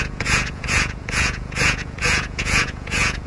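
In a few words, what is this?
knife scraping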